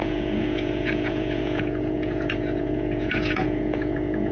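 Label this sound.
plastic case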